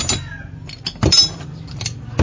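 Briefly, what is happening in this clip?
Scrap metal motorcycle parts (sprockets, chain, brake shoes) knocking and clinking against each other as they are shifted around in a cardboard box. There are about half a dozen sharp clanks with lighter rattles between them, over a low steady hum.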